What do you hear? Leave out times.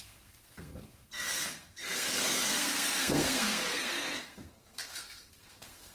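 Cordless drill-driver running: a short burst.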